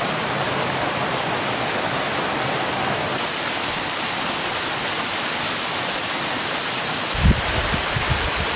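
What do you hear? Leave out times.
Water rushing down a partly frozen waterfall, still running beneath its icicles: a steady rushing noise that shifts in tone a couple of times.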